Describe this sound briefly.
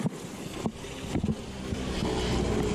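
Handling noise close to a head-mounted camera: leaves and cloth rustle, with scattered knocks and clicks, over a low wind rumble on the microphone.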